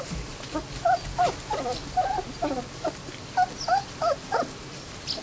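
Australian kelpie puppies giving a quick string of short, high whining cries that bend up and down in pitch, stopping about four and a half seconds in.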